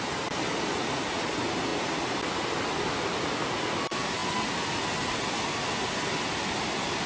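Mountain stream rushing over rocks and small cascades, a steady noise that briefly drops out about three and a half seconds in.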